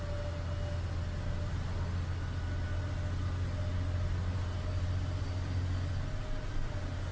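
Ashok Leyland sleeper coach's diesel engine running as a steady low drone, heard from the front of the bus while it drives on a wet road. The drone drops away about two-thirds of the way through, with a few bumps after.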